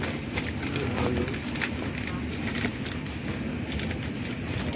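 Steady low background hum with scattered light clicks and ticks, a couple of them sharper about a second and two seconds in.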